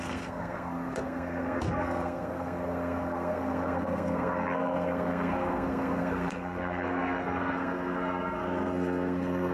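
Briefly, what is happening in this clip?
Police helicopter flying overhead, its engine and rotor sound getting louder.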